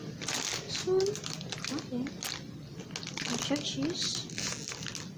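Plastic Doritos chip bags crinkling again and again as hands pick through and handle them, with brief snatches of voice in between.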